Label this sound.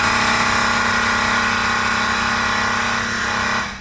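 power tool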